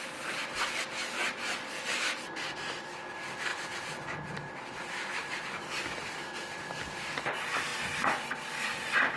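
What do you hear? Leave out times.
Wood being rubbed by hand.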